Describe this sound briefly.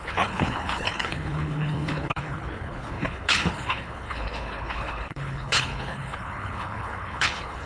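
Roof slate stripping: scattered sharp clacks and knocks of slates and tools over a steady background noise, with two short low hums.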